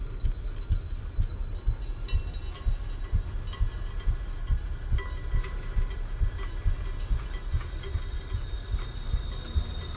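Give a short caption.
Film sound-design soundtrack.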